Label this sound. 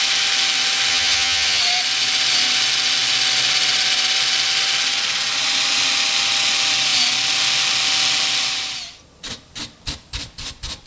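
hammer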